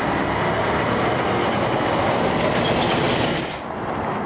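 Concrete mixer truck driving over a railroad crossing: steady engine and road rumble, with a thin high whine over it for a couple of seconds in the middle.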